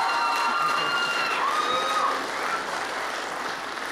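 Audience applause with some cheering, fading out steadily.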